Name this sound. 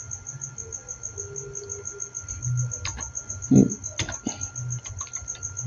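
keyboard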